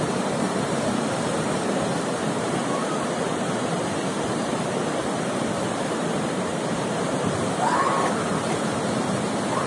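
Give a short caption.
The Guadalquivir river in flood, brown water rushing steadily past the bank.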